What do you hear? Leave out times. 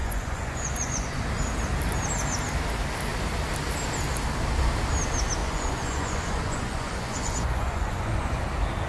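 Outdoor park ambience.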